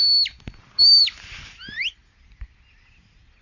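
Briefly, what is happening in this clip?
Shepherd's whistle commands to a working sheepdog: a series of short, shrill whistle notes, some held flat and some sliding up or down.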